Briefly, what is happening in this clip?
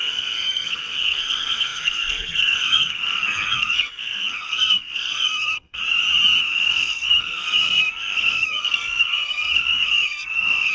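Young falcons at the nest screaming continuously.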